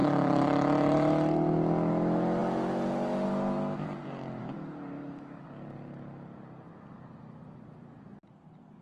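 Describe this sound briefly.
2002 Subaru WRX's turbocharged EJ205 flat-four through a Stage 2 3-inch custom turbo-back exhaust (Invidia up-pipe and downpipe). A few quick revs.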